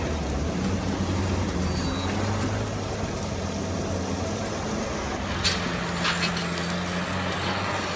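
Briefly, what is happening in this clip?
Engine running with a steady low drone that shifts slightly in pitch, over a rough, noisy background, with a few faint clicks.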